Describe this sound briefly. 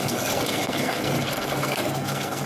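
Wooden spoon stirring simmering mutton curry in a metal pot: thick gravy bubbling and sloshing, with a few light clicks.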